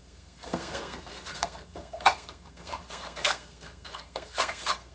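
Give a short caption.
Cardboard box being flattened by hand.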